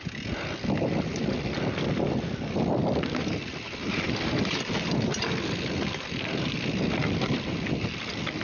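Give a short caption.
Hardtail mountain bike descending a dirt singletrack: wind rushing over the camera microphone and tyre noise on the trail, with scattered knocks and rattles from the bike over bumps.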